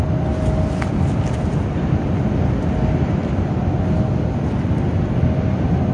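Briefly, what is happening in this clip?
Wind buffeting the microphone as a fluttering low rumble, over a faint steady hum of machinery.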